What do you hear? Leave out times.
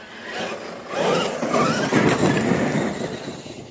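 Traxxas E-Maxx electric RC monster truck driving over dirt and gravel: a motor and gear whine that rises and falls with the throttle, over the noise of the tyres on the ground.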